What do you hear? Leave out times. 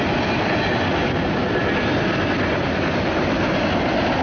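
Double-stack container well cars of a CSX intermodal train rolling past: a steady, loud noise of steel wheels running on the rails.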